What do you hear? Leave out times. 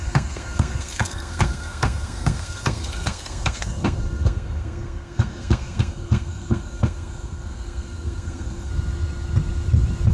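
Footsteps on an asphalt shingle roof.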